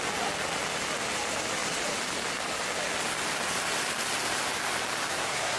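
Steady rain falling, an even hiss with no breaks.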